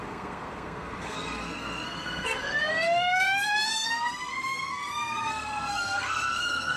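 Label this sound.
siren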